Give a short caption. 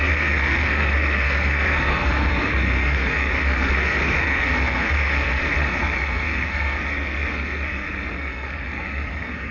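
Suzuki DR-Z single-cylinder motorcycle heard from a helmet camera.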